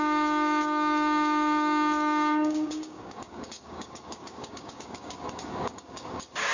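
Horn of a CC201 diesel-electric locomotive giving one long steady blast of about three seconds as the train passes close by. The blast is followed by the clickety-clack of the train's wheels over rail joints, with a short rush of noise near the end.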